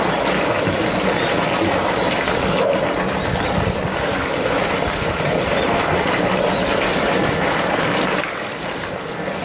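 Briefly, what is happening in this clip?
Steady churning and splashing of pool water as two polar bears wrestle and swim together.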